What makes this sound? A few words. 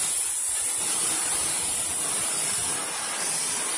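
pressure washer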